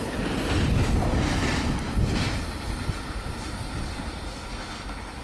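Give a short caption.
Amtrak Auto Train's autorack cars rolling away on the rails.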